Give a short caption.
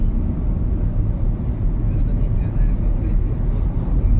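Steady low road rumble of a car driving at highway speed, heard from inside the cabin.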